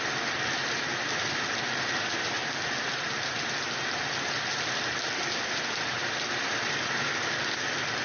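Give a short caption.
Heavy rain falling steadily: an even hiss of rain with a dense patter of individual drops, unchanging throughout.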